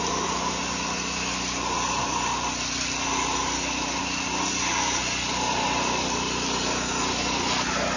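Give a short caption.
Small gas engine of a pressure washer running steadily under load while the spray wand rinses siding and trim, with a constant hiss of water spray.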